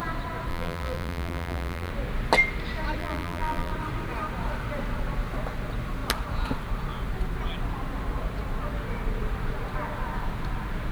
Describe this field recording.
Playing baseball, Binaural recordings, Sony PCM D100+ Soundman OKM II